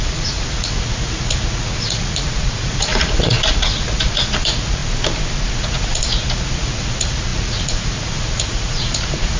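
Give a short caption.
Computer keyboard and mouse clicking: scattered quick taps at irregular intervals, bunched in short runs, over a steady low hum.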